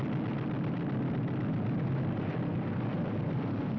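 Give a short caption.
Loud, continuous din of battle.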